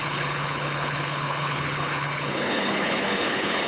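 A steady low hum, then, about two-thirds of the way in, a slightly louder steady rush of jet engine noise with a thin high whine from a C-5 Galaxy.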